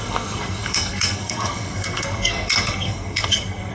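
Metal spoon clinking and scraping against a small ceramic bowl while stirring, about seven separate sharp taps at uneven intervals.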